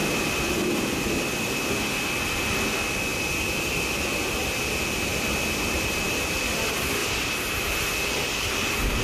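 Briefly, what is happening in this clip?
Loud, steady rushing noise with a constant high whine over it, starting abruptly: a machine running in a car service workshop.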